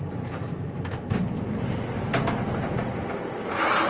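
Cosori food dehydrator's fan running with a steady hum while its door is opened with a few clicks, then a wire mesh tray is slid out on its rails with a brief scrape near the end.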